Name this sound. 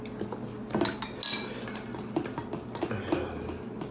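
dishes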